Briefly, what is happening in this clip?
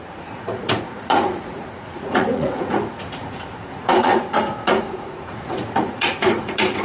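Steel cooking vessels and utensils knocking and clinking against each other and the gas stovetop: a string of irregular sharp clicks and clanks, some with a short metallic ring.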